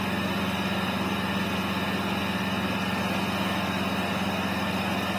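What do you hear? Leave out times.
Fire truck engine running at a steady pitch, a constant low drone with no change in speed.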